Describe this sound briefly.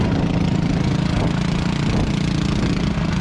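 Motorcycle engine running at low speed with a steady, rapid low thump.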